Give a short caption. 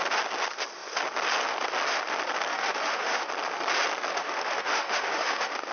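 Wind buffeting a helmet camera's microphone on a motorcycle riding at highway speed: a loud, steady rushing with constant gusty flutter that buries the engine and road noise.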